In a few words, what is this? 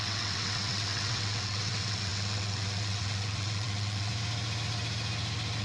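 diesel locomotive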